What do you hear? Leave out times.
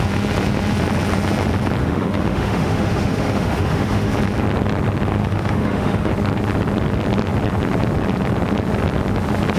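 DJI Phantom 2 quadcopter's motors and propellers giving a steady hum with a strong low drone, heard from on board the aircraft, with wind rushing over the microphone.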